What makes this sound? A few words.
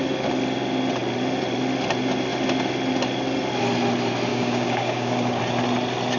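excavator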